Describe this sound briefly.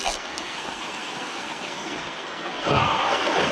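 Shallow river water running and lapping close to the microphone.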